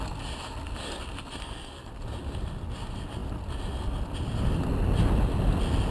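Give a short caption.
Wind buffeting the microphone of a camera on a mountain bike riding fast downhill on asphalt, mixed with tyre rumble.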